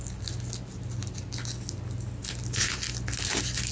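Small plastic mailing pouch crinkling and tearing as it is opened. It is faint at first, with sharp crackles in the second half.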